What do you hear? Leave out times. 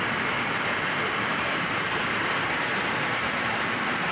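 Downtown city street noise: steady road traffic and passing vehicles.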